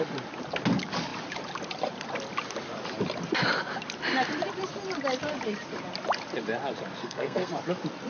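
Water lapping and splashing at the surface, with faint background voices. One sharp knock comes about a second in, and a short splashy burst a few seconds later.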